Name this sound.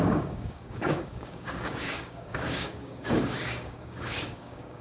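broom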